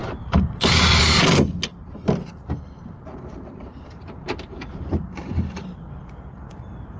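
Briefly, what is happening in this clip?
Milwaukee Fuel cordless driver running in short bursts as it runs down the nuts holding a tailgate latch mechanism.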